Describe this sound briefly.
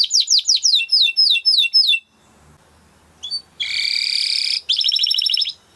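Domestic canary singing: a held whistle.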